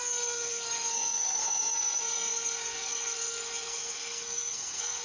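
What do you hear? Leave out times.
Router spindle of an MPCNC running steadily with a 1/4-inch end mill milling a pocket in iroko hardwood. Its whine sags slightly in pitch a few times as the cutter moves through the wood.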